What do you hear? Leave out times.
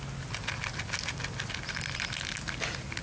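A small clear plastic sachet crinkling and crackling as it is torn open by hand and shaken to empty out dried goji berries.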